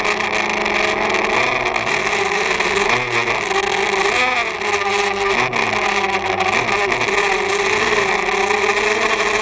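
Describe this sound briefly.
Quadcopter drone's motors and propellers whirring, their pitch wavering up and down as it manoeuvres.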